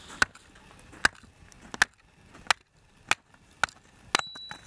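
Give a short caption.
Hatchet chopping, splitting a short log into kindling on a stone block.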